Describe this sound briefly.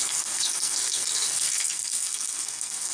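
Masala-coated parrot fish pieces shallow-frying in hot oil on a tawa: a steady sizzle with fine spattering crackles throughout.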